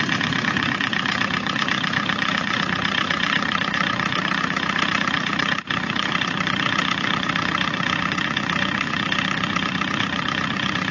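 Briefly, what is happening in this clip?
Volkswagen 1.6-litre naturally aspirated four-cylinder diesel engine, running bare on an engine stand.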